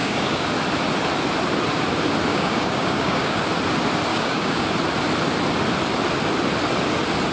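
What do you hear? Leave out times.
Whitewater river rapids rushing: a loud, steady, unbroken roar of churning water.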